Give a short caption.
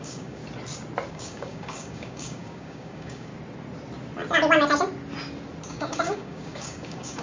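Ratchet wrench turning the Audi R8's 4.2 V8 over by hand at the crankshaft, two full revolutions to check the cam timing.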